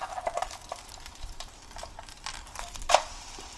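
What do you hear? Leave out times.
Thin sheet of egg white sizzling as it fries in oil in a non-stick frying pan. A metal spatula scrapes under it.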